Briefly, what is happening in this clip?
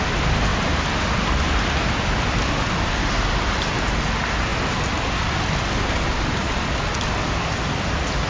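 Steady hiss of rain.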